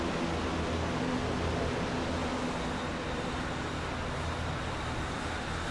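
Water-damage drying equipment, floor air movers (blower fans), running steadily: an even rush of air with a low hum underneath.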